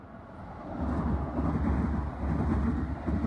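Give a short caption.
A Keikyu line electric train passes at speed through a level crossing.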